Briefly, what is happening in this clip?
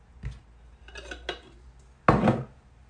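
Glass jars clinking and knocking against each other and on the worktop as the jars are handled and set down: a quiet start.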